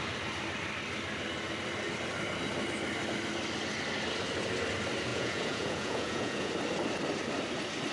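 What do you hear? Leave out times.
Amtrak passenger train cars rolling past on the rails.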